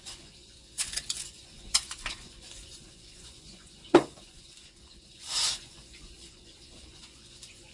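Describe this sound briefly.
Hands working in a disposable aluminium foil tray and among ceramic bowls: irregular clicks, taps and brief rustles as earth is sprinkled in and dried red chiles are laid in, with a few sharper knocks.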